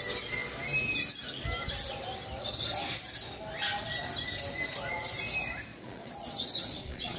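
Birds chirping and calling: short, high calls recurring every second or so.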